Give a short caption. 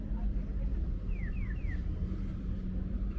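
City street ambience at a busy crosswalk: steady traffic rumble with people passing on foot.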